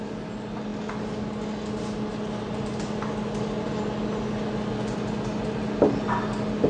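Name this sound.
microwave oven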